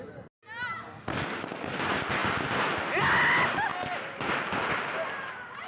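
A string of firecrackers going off in rapid crackling pops, starting about a second in and lasting about four and a half seconds.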